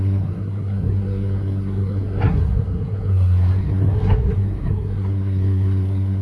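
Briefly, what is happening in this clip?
John Deere 200LC (Hitachi EX200) excavator's diesel engine running steadily under hydraulic load as the bucket digs into soft soil.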